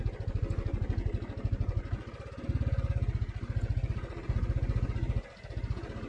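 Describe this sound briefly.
Royal Enfield Thunderbird 350's single-cylinder engine running under way on a dirt trail, a rapid steady beat. The note dips briefly a few times as the throttle eases off.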